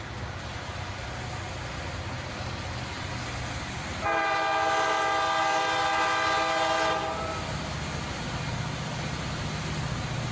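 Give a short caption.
An approaching diesel freight train: a steady low engine rumble slowly grows louder.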